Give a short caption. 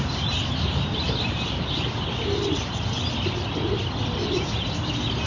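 Doves cooing over and over, soft low calls that keep coming, with steady high chirping of small birds behind them.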